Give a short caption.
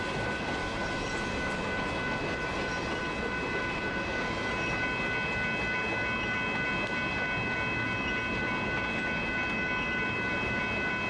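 Union Pacific freight train of covered hopper cars rolling past, its steel wheels on the rails making a loud, steady noise.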